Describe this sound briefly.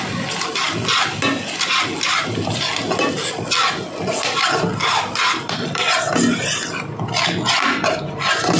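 Metal spoon stirring and scraping thick spinach gravy in a steel pan, with irregular clinks of the spoon against the pan.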